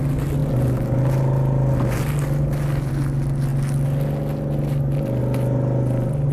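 Plastic wrapping of a pyjama package crinkling and rustling as it is handled and opened. Under it runs a loud steady low drone that steps to a new pitch every second or two.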